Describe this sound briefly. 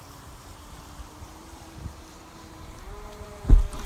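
The GoolRC GC001 RC speed boat's electric motor whining faintly across the water.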